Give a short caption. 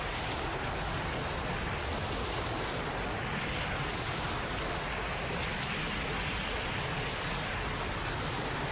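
Bow wave of a moving boat rushing and splashing along the hull in a steady, even wash, with wind buffeting the microphone.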